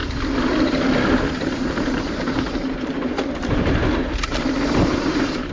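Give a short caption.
Wind rushing over a camera microphone during a downhill mountain bike run, with bike tyres rumbling over the dirt trail: a steady, loud rushing noise with a low hum.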